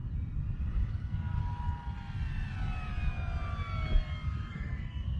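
Electric motor and propeller of an E-flite Air Tractor 1.5 m RC plane whining in flight, its pitch sliding steadily down. Gusty wind rumbles on the microphone, with one stronger thump a little past four seconds in.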